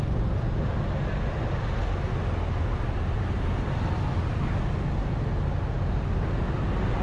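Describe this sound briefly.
Steady city street traffic noise, a continuous low rumble of passing vehicles.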